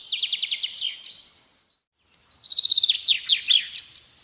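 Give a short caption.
A songbird singing.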